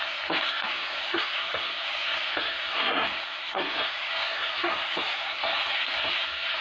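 Diced carrot, onion, green capsicum and tomato sizzling in hot oil in a pan, with a steady hiss, while a wooden spatula stirs them, scraping and knocking against the pan at irregular moments.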